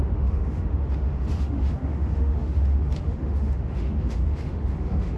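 Wind buffeting the microphone as a steady low rumble, with scattered light rustles and crackles on top.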